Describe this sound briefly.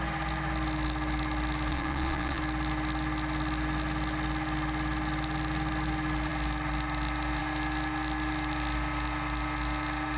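Align T-Rex 550E electric radio-controlled helicopter in flight, heard from its onboard camera: a steady motor and drive whine made of several held tones, its pitch shifting slightly a few times.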